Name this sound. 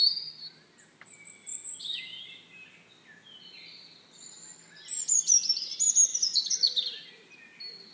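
bird chicks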